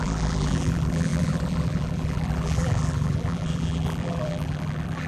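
A vehicle engine idling steadily with a low, even hum, with faint voices over it.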